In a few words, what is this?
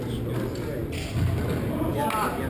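squash ball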